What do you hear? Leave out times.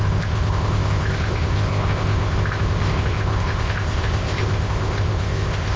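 Farm tractor's diesel engine running steadily under load as it pulls a tine cultivator through the ploughed field.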